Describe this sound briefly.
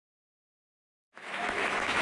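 An audience applauding.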